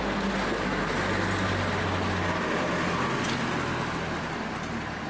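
A motor vehicle passing on the street, its engine hum growing a little louder in the first couple of seconds and then slowly fading.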